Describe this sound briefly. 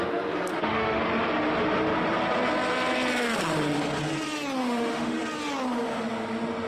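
Endurance race cars' engines at speed, several passing in turn.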